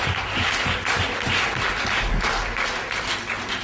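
Audience applauding, many hands clapping together.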